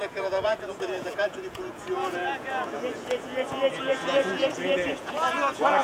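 People talking and calling out, the words not made out.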